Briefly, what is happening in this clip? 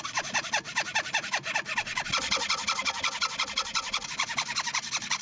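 Wooden-framed bow saw cutting by hand through a timber beam, in fast, even back-and-forth strokes.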